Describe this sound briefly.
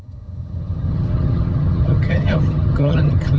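Car interior noise while driving.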